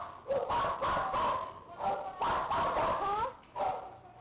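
Shelter dogs barking and yipping in a run of quick outbursts, some cries rising sharply in pitch like excited whines; the barking dies down about a second before the end.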